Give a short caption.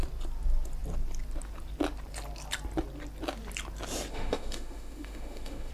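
Close eating sounds of chicken curry with rice eaten by hand: chewing and biting into chicken.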